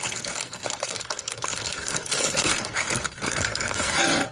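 Plastic packaging around a model kit's rubber tires crinkling and tearing as it is opened by hand, with irregular crackles and small clicks.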